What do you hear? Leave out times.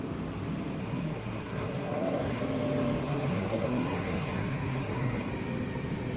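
NS yellow-and-blue double-deck electric train pulling into the platform and slowing, its drive whine falling slowly in pitch over the rumble of the wheels.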